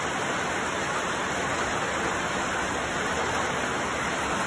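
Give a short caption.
Steady rain falling on leaves and roofs, an even, unbroken hiss.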